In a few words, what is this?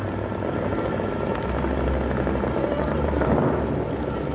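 fountain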